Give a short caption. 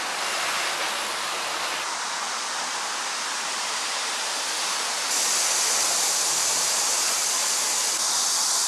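Steady rushing hiss of outdoor street ambience, with no distinct events. It shifts in tone abruptly a few times.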